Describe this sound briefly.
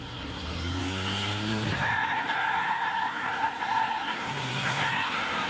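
Dodge Ram 2500 pickup doing a burnout.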